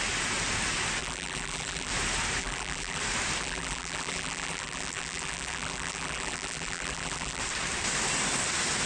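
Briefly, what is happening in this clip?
Heavy rain falling on a wet street, a steady hiss of rain and splashing.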